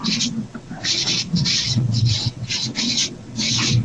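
Felt-tip marker writing on a paper flip-chart pad: a faint run of short, irregular scratchy strokes.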